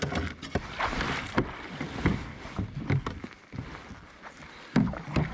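Kayak paddle strokes: the blades dip and splash in the water on alternate sides, with irregular knocks of the paddle and gear against the plastic hull.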